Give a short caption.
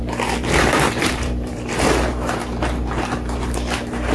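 Clear plastic bag crinkling and rustling as hands open it and work paperwork out of it.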